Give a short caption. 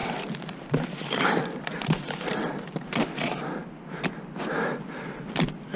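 Ice tool picks and crampon front points striking waterfall ice during a lead climb.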